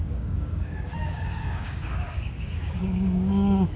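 Farm animals calling in the background, ending in one long, steady pitched call near the end that stops suddenly.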